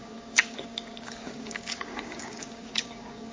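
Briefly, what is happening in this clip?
Close-up mouth sounds of a person eating creamy pasta: wet chewing and lip smacks.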